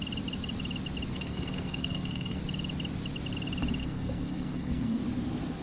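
Outdoor ambience: a steady low rumble, with a fast run of short high-pitched chirps that stops about four seconds in.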